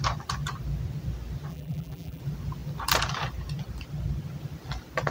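Near quiet with a steady low room hum, and a few soft rustles and clicks of a picture book being handled and its pages moved, the loudest a short rustle about three seconds in.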